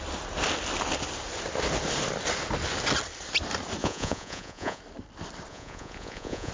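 Rummaging through a dumpster full of cardboard boxes and packaging: irregular rustling and crinkling with scattered knocks, busiest over the first three seconds, then lighter.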